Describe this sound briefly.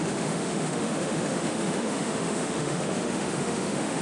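Light single-engine propeller airplane in flight: a steady, even rush of airflow and engine and propeller noise, heard by a camera mounted on the outside of the aircraft.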